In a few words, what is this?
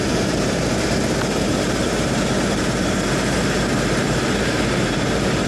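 train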